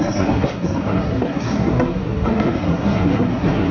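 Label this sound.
train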